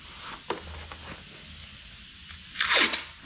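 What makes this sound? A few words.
masking tape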